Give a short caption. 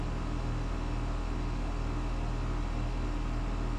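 Carrier Sentry 5-ton central air conditioner's outdoor condensing unit running in cooling mode: a steady low hum from the compressor under the rush of air from the condenser fan.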